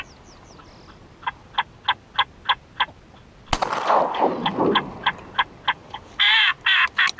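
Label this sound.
duck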